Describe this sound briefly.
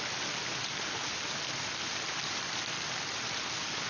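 Park fountain water jets splashing steadily into the basin, a constant even rush of falling water.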